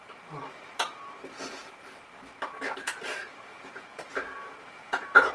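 Scattered sharp clicks, slaps and short breaths from a person signing: hands striking each other and the body, and mouth sounds, with the sharpest slap about five seconds in. A faint steady high whine runs underneath.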